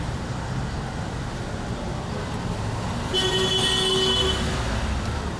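Road traffic with a steady low rumble, and a vehicle horn sounding once for a little over a second just past the middle.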